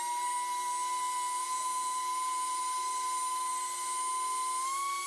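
Milwaukee variable-speed random orbital sander spinning up and then running with a steady whine, a fine Scotch-Brite pad on it scuffing back a coat of polyurethane. Its pitch steps up slightly about four and a half seconds in.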